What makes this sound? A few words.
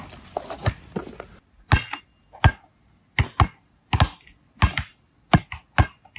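basketball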